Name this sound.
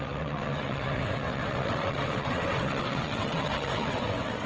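bus horn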